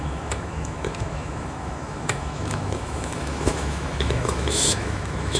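Irregular light clicks and ticks from a computer keyboard and mouse in use, over a low steady hum, with a brief hiss about four and a half seconds in.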